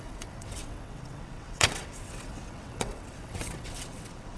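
Handling noise as a loaded pizza slice is folded up in the hands: two sharp clicks, the louder about two seconds in and another about a second later, with a few fainter ticks over a steady low hum.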